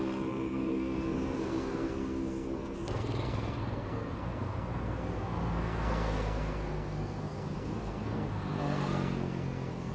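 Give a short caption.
Road traffic: car and motorcycle engines passing close by one after another over steady road noise.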